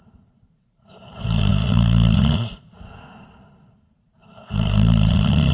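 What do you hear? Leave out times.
A person snoring.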